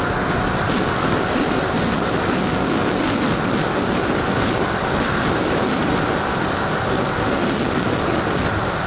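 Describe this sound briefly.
Airflow rushing and buffeting over the wing-mounted onboard camera's microphone of a Bixler 2 RC plane in flight: a loud, steady, rumbling hiss with a faint steady whine underneath.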